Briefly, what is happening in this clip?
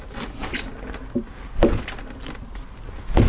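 A bare hand striking a whole watermelon's rind.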